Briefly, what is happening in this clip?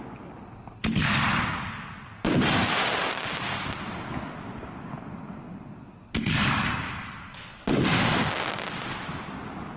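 Max-load canister-shell firework cake firing its aerial shells one at a time.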